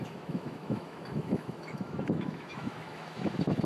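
Wind buffeting the phone's microphone in irregular gusts of low rumble, getting choppier and louder near the end.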